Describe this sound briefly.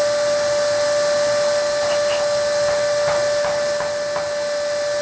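Electric blower forcing air into a forge fire: a steady whine over a rushing hiss of air.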